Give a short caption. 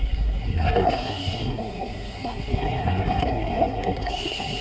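Scuba regulator breathing heard underwater.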